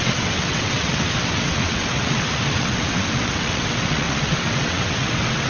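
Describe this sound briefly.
Relativity Space's 3D-printed rocket engines firing in a static-fire test.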